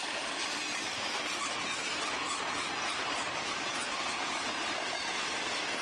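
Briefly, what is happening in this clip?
Double-stack intermodal well cars of a freight train rolling steadily past, a continuous rush of steel wheels on rail with scattered wheel clicks.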